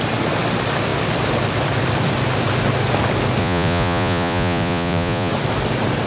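Fast-flowing floodwater rushing across a flooded road, a steady, even rush of water.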